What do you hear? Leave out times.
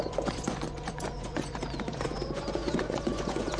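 Horses' hooves striking the hard ground of an open plain.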